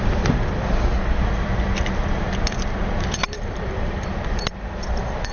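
Light metallic jingling and clinking in a few short bursts from about halfway through, over a low steady hum.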